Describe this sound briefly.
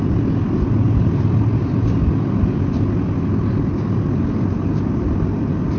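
Steady low-pitched background noise.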